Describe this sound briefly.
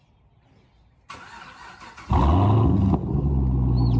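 2015 Chevrolet Camaro SS's 6.2-litre V8, straight-piped with mufflers and resonators deleted, starting up.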